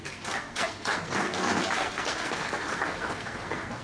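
Audience applauding: many hands clapping together, thinning out and fading over the last second or so.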